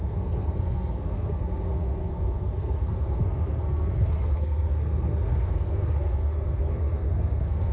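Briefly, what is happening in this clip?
A Jeep driving at a steady speed, heard from inside: a loud, steady low rumble from the engine, tyres and wind.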